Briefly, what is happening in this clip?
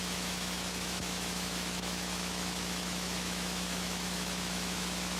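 Steady hiss with a constant low hum and no other sound: the noise of a blank stretch of old recording.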